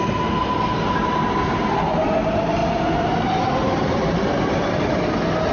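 R188 subway train on the 7 line pulling out of an underground station and moving away into the tunnel: a steady rumble of wheels and motors, with a whining tone that slowly falls in pitch over the last few seconds.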